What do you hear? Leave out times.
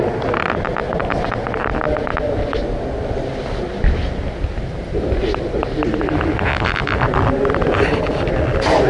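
Indistinct chatter of several people echoing in a large gym hall.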